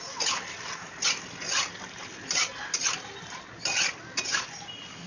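A cooking utensil stirring penne pasta in a metal kadai: a series of faint, short scrapes against the pan, roughly one or two a second.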